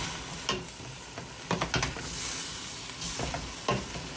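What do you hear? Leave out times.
Shrimp and broccoli sizzling in a stainless steel pan while being stir-fried with a wooden spoon.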